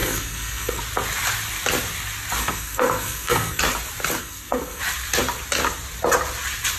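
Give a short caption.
Wooden spatula scraping and knocking against a metal wok as sauced noodles and leafy greens are stir-fried, over a steady sizzle.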